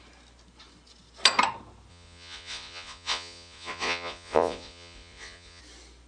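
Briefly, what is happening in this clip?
Irregular metallic clicks, taps and clatters of a small sheet-metal rotisserie motor housing being handled and its cover worked off, with several louder knocks scattered through.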